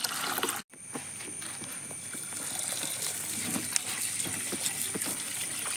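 Tap water running and trickling into a steel pot of rice as a hand swishes the grains to wash them. The sound cuts out for a moment about half a second in, then the steady running water carries on.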